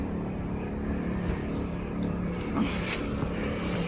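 Steady low machine hum with several fixed pitches, unchanging throughout, with a faint brief sound about three seconds in.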